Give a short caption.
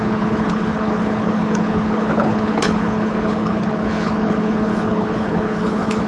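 Steady electrical hum with a few light metal clinks and taps over it.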